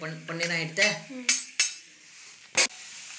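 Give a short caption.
Steel pan and spoon clinking as ghee-fried cashews and raisins are tipped out.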